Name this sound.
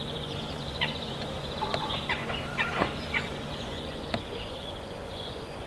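birds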